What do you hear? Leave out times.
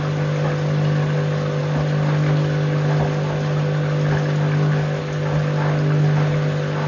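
Candy front-loading washing machine in its wash phase: the drum motor hums steadily while soapy water and laundry slosh in the turning drum.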